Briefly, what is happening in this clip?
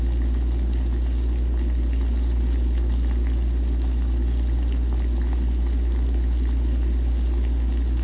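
Water at a rolling boil in a pot on a gas stove: steady bubbling over a continuous low rumble.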